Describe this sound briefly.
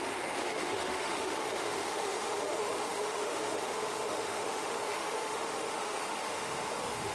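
ICF-built Medha electric multiple unit train pulling away: a steady rumble of running gear with a faint steady motor whine, fading gradually as it moves off.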